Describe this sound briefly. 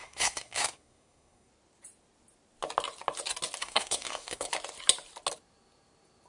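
Sauce being mixed with a utensil in a small stainless steel bowl.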